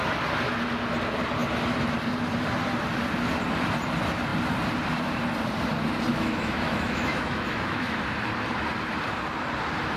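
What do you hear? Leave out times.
Diesel shunting locomotive running as it moves along the track.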